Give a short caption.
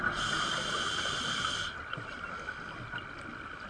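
Scuba breathing heard underwater.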